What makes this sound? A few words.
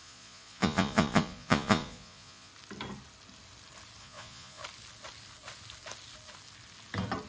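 frying pan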